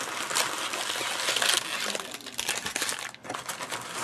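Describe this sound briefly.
A cardboard trading-card hobby box being opened and its foil card packs handled: scattered knocks and taps of cardboard on the desk.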